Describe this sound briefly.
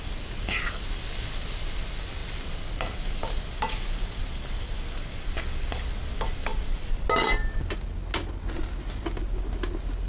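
Liver pieces sizzling in a wide metal pan over charcoal, a steady hiss with a few light clicks.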